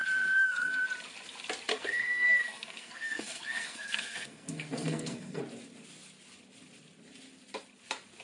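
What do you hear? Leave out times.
A person whistling a wandering tune over a tap running into a stainless steel sink, with dishes clinking as they are washed.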